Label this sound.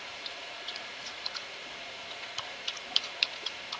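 computer keyboard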